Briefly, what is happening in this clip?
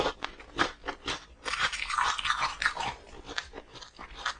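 Close-miked biting and chewing of a frozen block of coloured ice: a dense run of crisp crunches and crackles.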